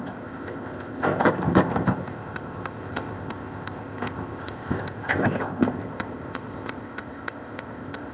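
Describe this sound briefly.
Backhoe loader's engine running steadily.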